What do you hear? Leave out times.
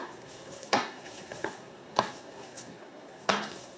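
Hands kneading bread dough in a floured wooden bowl.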